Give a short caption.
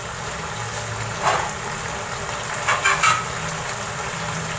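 Thick mutton karahi gravy bubbling and sizzling steadily in a nonstick wok.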